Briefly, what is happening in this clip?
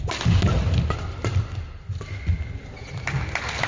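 Badminton doubles rally on an indoor court: sharp racket hits on the shuttlecock and the players' footsteps thudding on the court floor, echoing in a large hall.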